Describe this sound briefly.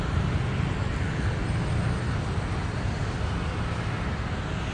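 Steady city road traffic: a continuous low rumble of passing vehicles with no breaks.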